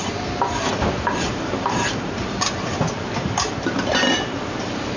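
Silicone spatula scraping food off a wooden cutting board into a metal cooking pot and knocking against the pot rim, a run of short clicks and scrapes that dies away about four seconds in. A steady low rumble runs underneath.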